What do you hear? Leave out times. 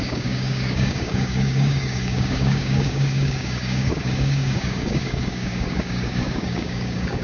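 Longtail boat's engine running steadily under way, a constant low drone, with water rushing along the hull and wake.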